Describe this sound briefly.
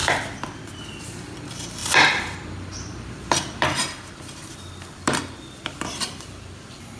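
Chef's knife slicing a small red onion on a wooden cutting board: about a dozen irregularly spaced cuts. Some cuts build briefly through the onion, and each ends in a sharp knock of the blade on the board.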